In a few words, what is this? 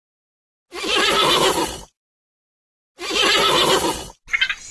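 horse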